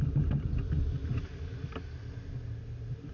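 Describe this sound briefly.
Wind buffeting the microphone and tyre rumble from a moving bicycle, with scattered clicks and rattles from the bike over the road surface.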